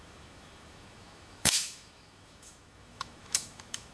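A Daystate Huntsman Classic .177 air rifle with a shrouded barrel fires once, a sharp report that dies away quickly, about halfway through. A few smaller sharp clicks follow near the end.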